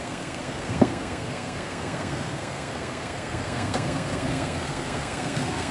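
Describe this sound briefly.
Water rushing and splashing as a Toyota 4Runner drives through a shallow creek, the tyres pushing a bow wave through the water.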